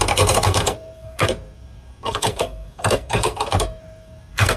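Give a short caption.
Typing on the NASCOM computer's keyboard: quick runs of key clicks in several bursts with short pauses between them as commands are entered.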